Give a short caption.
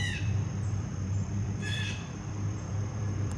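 Blue jay giving loud, harsh calls over and over, about twenty in all, some single and some in quick runs of two or three.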